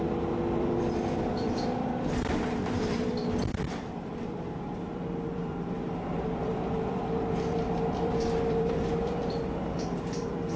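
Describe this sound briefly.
Irisbus Citelis 18 articulated bus heard from inside the cabin as it accelerates: the Iveco Cursor 8 diesel and Voith automatic gearbox hum and whine, climbing in pitch, dipping briefly a couple of times and climbing again.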